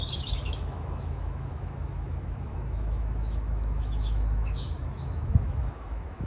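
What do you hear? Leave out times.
Small garden birds chirping and singing in short high phrases over a steady low rumble.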